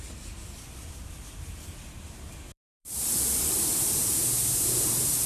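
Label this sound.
spray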